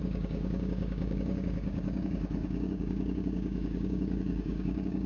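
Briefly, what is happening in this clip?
Yamaha R1's inline-four engine idling steadily through an SC Project full exhaust.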